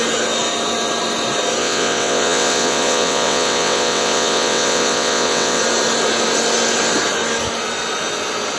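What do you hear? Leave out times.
Electric heat gun running steadily, its fan blowing hot air onto ABS motorcycle plastic to heat the weld seams. The level shifts slightly a few times as the gun is moved.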